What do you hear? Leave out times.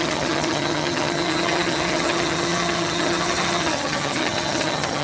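Radio-controlled Axial SCX10 III Jeep CJ-7 crawler's electric motor and gears whining under load as it climbs rock, the pitch wavering with the throttle and rising higher as it goes.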